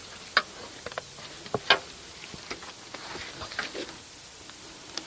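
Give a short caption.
Scattered light knocks and clicks of a wooden beehive's outer cover being lifted off and handled.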